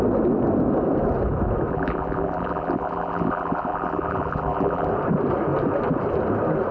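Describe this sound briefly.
Muffled underwater rush and rumble of moving water, heard through a compact camera's waterproof housing, with a few faint clicks scattered through it.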